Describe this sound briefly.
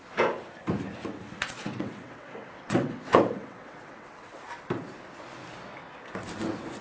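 Irregular knocks and clatter of architectural model building pieces being handled, moved and set in place, about half a dozen sharper knocks spread through.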